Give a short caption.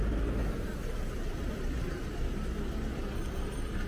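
Street traffic.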